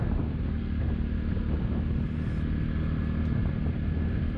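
Motorcycle engine running steadily under way, with wind and road noise over it and a thin steady whine.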